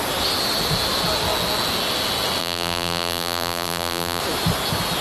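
A steady high insect drone over a constant broad hiss, with a few soft low thumps; the drone drops slightly in pitch near the end.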